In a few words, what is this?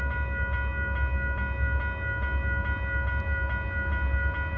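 locomotive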